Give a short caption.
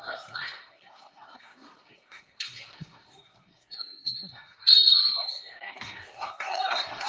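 Basketball bouncing on a hardwood gym floor during play, with sneakers squeaking and players' voices echoing in the large gym.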